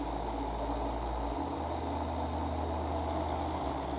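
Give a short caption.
Electric blender running at a steady speed, puréeing soaked beans and red onions into a smooth batter.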